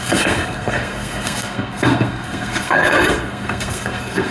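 Cheesecloth being pulled and peeled off a dry-aged bison rib roast: soft rustling and rubbing of cloth on meat, with a few short scuffs and knocks as the roast is handled, the loudest about three seconds in.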